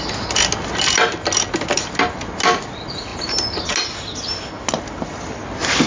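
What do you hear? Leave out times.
Ratchet spanner clicking in short, irregular runs with sharp metal clinks, as self-locking nuts are run onto and tightened on the bolts that hold the half shaft and brake disc on a rear hub.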